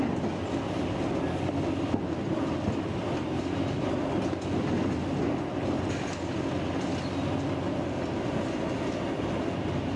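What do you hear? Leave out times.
Hydraulic breaker hammer on a Caterpillar 349E excavator pounding a concrete wall in a fast, continuous rattle of blows. In places the strikes ring out more sharply.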